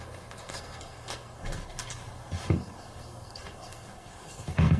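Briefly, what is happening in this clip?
A cat clawing at a sisal-rope scratching post, a run of short scratchy scrapes and taps.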